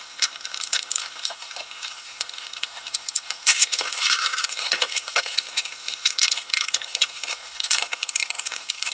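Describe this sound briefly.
Irregular clicks, taps and scrapes of screwdrivers against the plastic of a Nissan Leaf LED headlight as its lens is pried off the housing against tough, stringy sealant.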